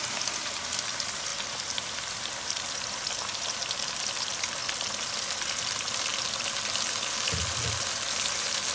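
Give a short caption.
Blended spice paste of onion, turmeric, ginger and garlic sizzling in hot oil with sliced shallots in a non-stick wok, stirred with a wooden spatula.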